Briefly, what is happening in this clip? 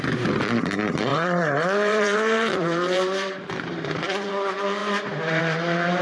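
Škoda Fabia Rally2 rally car's engine under hard acceleration, its pitch climbing through the gears.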